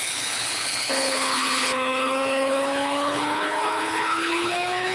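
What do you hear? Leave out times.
Portable table saw resawing a black cherry board stood on edge against the fence.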